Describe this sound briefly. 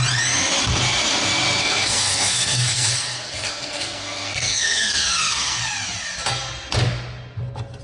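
Einhell TE-MS 18/210 Li cordless miter saw switched on.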